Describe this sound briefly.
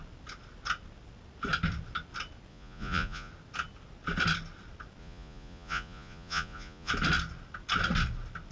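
Recoil pull-starter of a modified 29cc two-stroke engine in a Losi 5ive-T RC truck, yanked over and over. Short, faint pulls come first.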